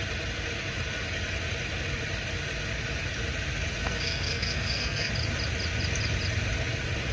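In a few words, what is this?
engine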